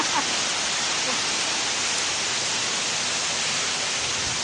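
Hailstorm: hail and rain falling steadily on paving stones, a dense, even hiss with no single hits standing out.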